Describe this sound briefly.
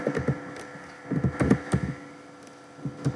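Typing on a computer keyboard: a quick run of keystrokes, a short pause.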